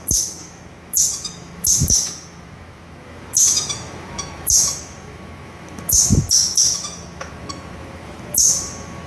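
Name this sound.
marmoset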